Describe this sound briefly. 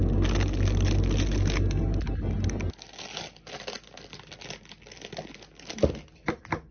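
Kitchen sounds.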